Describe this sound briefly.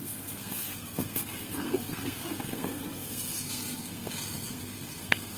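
Paper being folded and creased by hand: soft rustling and sliding of fingers over the sheet, with a few sharp little crinkles and ticks as the folds are pressed down.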